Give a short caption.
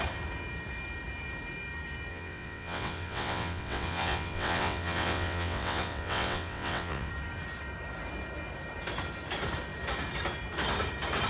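Freight train cars (tank cars, covered hoppers, flatcars) rolling past close by with a low rumble. Their wheels clack over rail joints in bunches, under a steady high wheel squeal.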